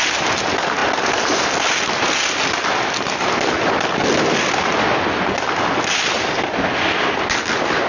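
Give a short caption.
Fireworks and firecrackers going off all around: a dense, continuous crackle and popping.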